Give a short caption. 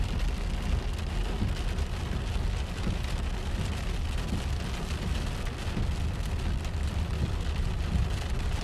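Rain hitting a car's roof and windscreen, heard from inside the moving car, over a steady low rumble from the car on the wet road.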